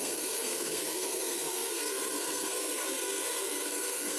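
Handheld electric hair dryer running steadily on its cool setting, blowing air onto wet hair with an even whooshing hiss.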